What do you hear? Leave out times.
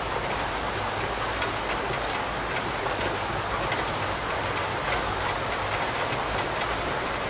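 Steady rain falling, a dense, even patter of drops that holds at the same level throughout.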